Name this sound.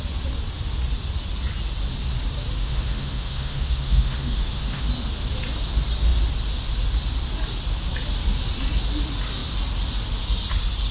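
cicada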